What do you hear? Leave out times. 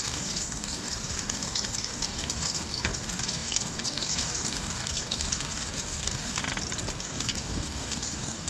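Sausages sizzling in a small frying pan on a camping gas canister stove, a steady hiss dotted with many small crackles.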